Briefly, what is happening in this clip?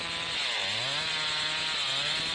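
Stihl chainsaw running at full throttle while ripping a log lengthwise into a plank. Its engine note dips and recovers again and again as the chain bogs under load in the cut.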